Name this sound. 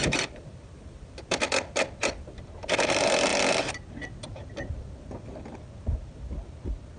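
impact wrench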